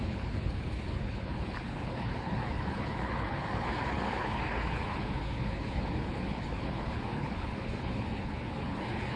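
Outdoor ambience of wind rumbling on the microphone over a steady hum of road traffic; the siren overhead is not sounding.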